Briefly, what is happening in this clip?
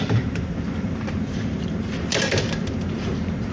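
Irregular metallic clanks and clicks of wrenches, bolts and steel control arms being handled and fitted into suspension brackets.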